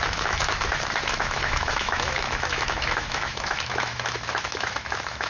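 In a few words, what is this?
applause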